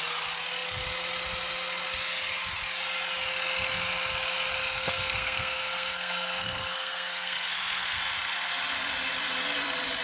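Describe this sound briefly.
Corded electric angle grinder running steadily as it grinds the cutting edge of a steel lawn-tractor mower blade, sharpening it: a constant motor whine under a harsh grinding hiss.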